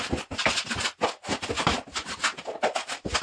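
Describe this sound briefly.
A metal drywall knife scraping patching compound out of a plastic mud pan and spreading it over holes in drywall, in quick repeated strokes.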